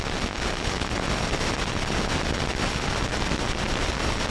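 Crackle and hiss of an old film soundtrack: an even hiss scattered with irregular small clicks, and a faint steady high whine.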